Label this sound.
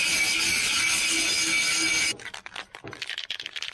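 angle grinder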